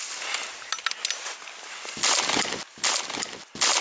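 Footsteps, one loud crunching step about every 0.8 s, starting about two seconds in. Before them there is only a faint steady hiss with a few light clicks.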